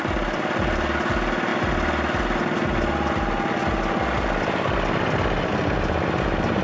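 Single-cylinder diesel engine of a two-wheel walking tractor chugging under load as it pulls a loaded trailer through deep mud, with a combine harvester's engine running close behind.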